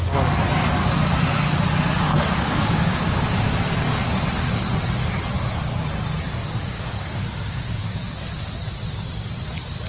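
Steady outdoor background noise, a low hum under a hiss, with a single sharp click about two seconds in.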